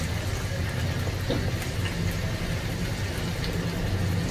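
Onions and tomatoes frying in hot oil in a kadai: a steady, quiet sizzle.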